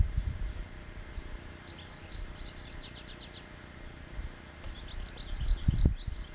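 A songbird singing two phrases of quick, high, chirping notes, the first about two seconds in and the second from about five seconds in, over a low rumble with a few thumps near the end.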